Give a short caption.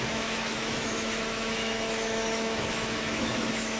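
Horizontal cardboard baler machinery running: a steady, loud mechanical noise with a constant low hum and a few fainter steady whines.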